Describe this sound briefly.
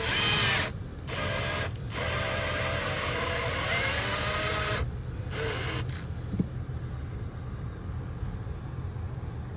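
Power drill driving mounting screws through a hose bib's flange into the wood behind the siding.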